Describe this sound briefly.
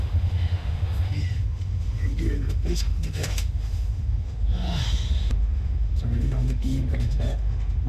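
Steady low rumble of a moving passenger train, heard from inside a sleeper coach.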